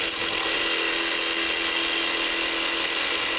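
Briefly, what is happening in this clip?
Reciprocating saw cutting through a roll of galvanized wire hardware cloth, running steadily.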